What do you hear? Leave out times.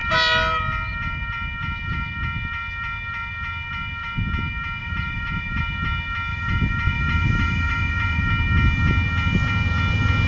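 A KiwiRail freight train passing over a level crossing.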